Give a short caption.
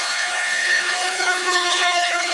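Band saw running and cutting through plywood along a curved line.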